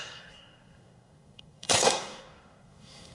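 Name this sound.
steel target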